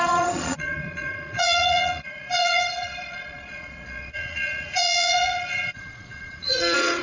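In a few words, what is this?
train horn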